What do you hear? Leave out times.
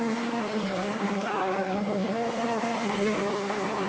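A pack of small Lightning Rod saloon race cars running flat out around the oval, several engine notes overlapping and rising and falling as the cars pass.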